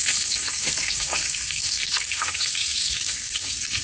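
Curry leaves, bay leaves and cumin seeds sizzling in hot oil: a steady hiss with frequent small crackles and pops.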